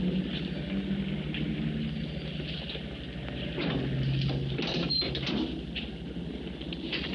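A delivery truck's rear door being unlatched and pulled open: a few short metallic knocks about three and a half seconds in and again a second later, over a quiet, steady background.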